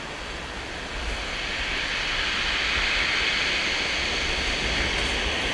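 Surf breaking and washing up a shingle beach, a steady hiss that swells about a second in as a wave runs up the stones. Wind buffets the microphone with a low rumble underneath.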